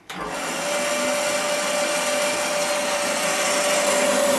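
Woodworking band saw switched on about a third of a second in, its motor coming up to speed and then running steadily with a hum, while a small potato is pushed into the blade.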